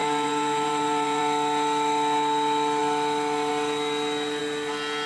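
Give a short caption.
CNC mill's end mill cutting aluminium plate: a steady, many-toned machining whine.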